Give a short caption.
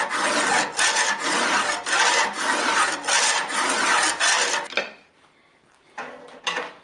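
Homemade steel fuller scraper pushed in quick repeated strokes along a steel sword blade, scraping metal out of the fuller groove.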